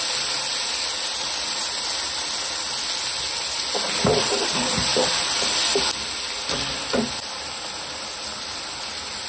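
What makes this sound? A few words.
frying food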